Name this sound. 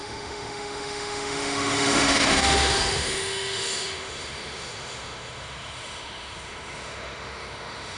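RC helicopter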